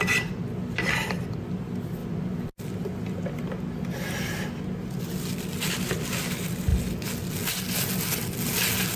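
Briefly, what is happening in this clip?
A few sharp clinks of a porcelain bowl and a steel cleaver on a wooden chopping board.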